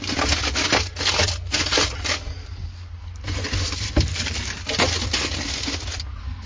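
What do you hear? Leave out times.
Packaged Peeps candy being handled and set down on a plywood shelf: scattered clicks, taps and plastic crinkling, with a low steady hum underneath.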